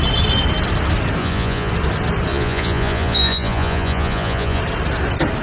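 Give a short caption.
Steady low rumble of road traffic.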